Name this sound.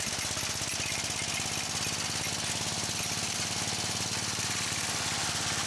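small engine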